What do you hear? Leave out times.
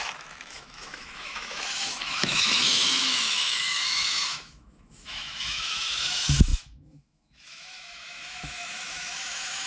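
The small electric motor and geared drivetrain of a Redcat Ascent-18 RC crawler whir in stop-start bursts as the throttle is worked, with short pauses a few times. A few sharp knocks come through as it clambers over obstacles.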